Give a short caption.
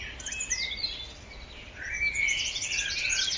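Small songbirds chirping and singing.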